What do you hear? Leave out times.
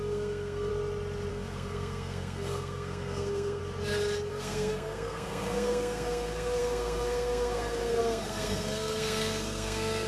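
John Deere 318 skid steer running under load as it pushes through brush, its engine-and-hydraulic whine rising and dipping in pitch as the load changes.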